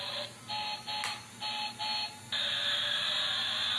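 Battery-powered transforming robot toy car whirring with its small electric motor and gears. About half a second in the whir gives way to four short beeping pulses with a sharp click among them, then it runs steadily again.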